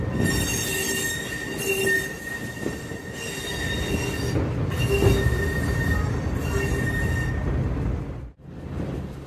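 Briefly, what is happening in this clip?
A first-generation diesel multiple unit heard from on board while running, with a steady low rumble of engine and wheels on rail.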